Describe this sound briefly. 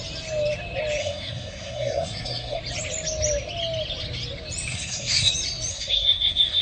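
Morning chorus of several wild songbirds: overlapping chirps, rapid trills and whistled calls, with a lower, wavering call running beneath much of it.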